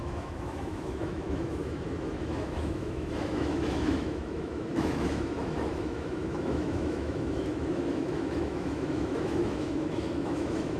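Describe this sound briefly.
Kawasaki R62 subway car with General Electric 1257E1 traction motors under Bombardier groupswitch ECAM propulsion.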